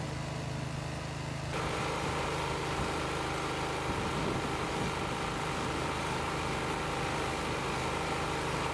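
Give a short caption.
A steady engine hum from a vehicle idling.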